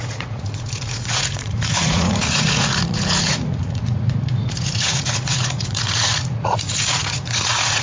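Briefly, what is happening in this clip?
Repeated bursts of crinkling and tearing, as of material being handled, over a steady low hum.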